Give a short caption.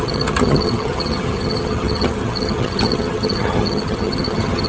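Honeybee colony buzzing steadily around an opened hive, stirred up during the inspection. A high, evenly pulsing chirp runs underneath, and there are sharp knocks now and then from work on the hive boxes.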